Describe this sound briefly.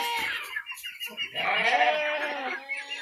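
A flock of Light Brahma chickens calling, several drawn-out, pitched calls overlapping.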